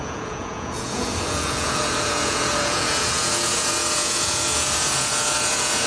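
Carousel turning on its drive mechanism: a steady mechanical running noise with a hiss that swells and grows louder about a second in.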